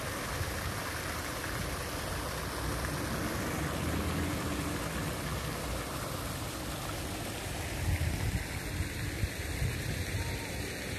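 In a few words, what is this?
rushing noise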